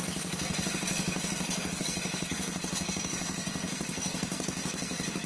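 Swissauto 250 engine idling steadily, a rapid, even pulsing exhaust beat that holds the same speed throughout.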